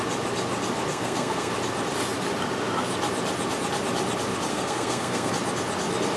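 Studio auto-matic mechanical pencil's lead scratching faintly on lined notebook paper as it writes a row of cursive loops, each loop a quick soft scratch in a steady rhythm of a few strokes a second.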